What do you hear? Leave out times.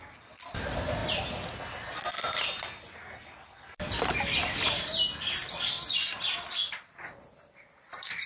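Scratchy scraping clicks as scales are scraped off a small fish against a curved boti blade, the loosened scales flicking onto a plastic sheet. Birds chirp a couple of times in the background.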